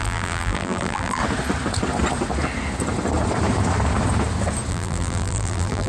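Irregular soft footsteps and knocks on soft dirt and grass, over a steady low outdoor rumble.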